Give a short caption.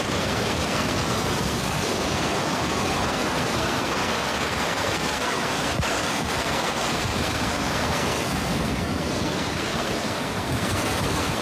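Small sea waves washing up onto a sandy beach, a steady hiss of surf with gentle swells.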